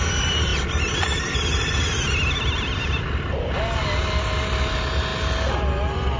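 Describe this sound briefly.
Electric motors of a radio-controlled excavator whining in stretches as the arm and bucket work, the pitch sliding and wobbling, over a steady low rumble.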